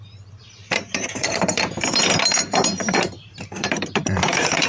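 Old glass bottles clinking and knocking against each other as a hand rummages through a box of them, in two bouts: from about a second in to about three seconds, then again just before four seconds.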